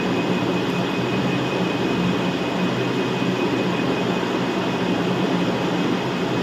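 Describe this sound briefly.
Steady background hum with an even hiss, unchanging throughout and without any distinct knocks or clicks.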